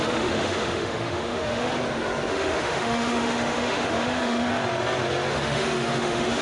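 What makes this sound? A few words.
race cars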